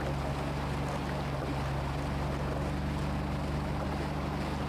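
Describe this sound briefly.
Outboard motor of a small launch running steadily, with wind and water noise.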